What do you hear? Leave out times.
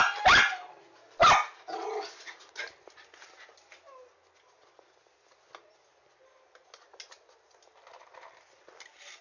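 Brazilian Terrier (Fox Paulistinha) dog barking.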